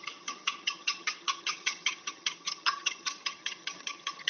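A fork beating raw eggs in a white ceramic bowl, its tines clicking against the side of the bowl in a steady rhythm of about six strokes a second.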